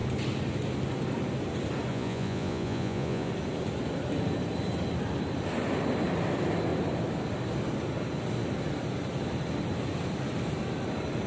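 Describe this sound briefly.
Steady machinery noise from a running 78-inch super jumbo jigger textile dyeing machine and the mill around it, its rollers winding the cloth through.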